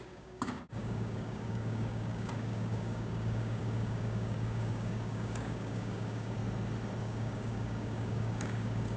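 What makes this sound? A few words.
ventilation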